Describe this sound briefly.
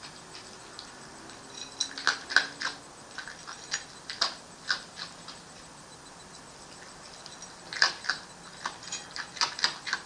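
Red fox eating from a bowl.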